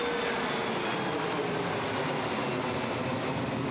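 Jet aircraft engines climbing out just after takeoff and passing right overhead. A loud, steady jet roar with a whine that slowly falls in pitch as it goes by.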